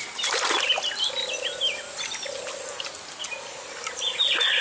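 Marsh ambience: a steady-pitched trilling call repeated in short bouts, with small birds chirping above it and a brief noisy burst about half a second in.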